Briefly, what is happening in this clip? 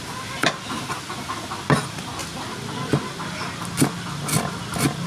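Cleaver chopping greens and chillies on a wooden chopping board.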